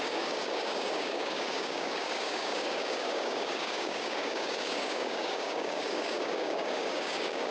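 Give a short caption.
Wind gusting on the microphone over choppy open water, with waves splashing.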